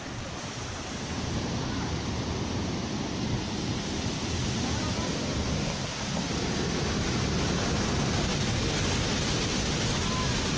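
A small waterfall and rocky stream rushing steadily, the water noise slowly growing louder.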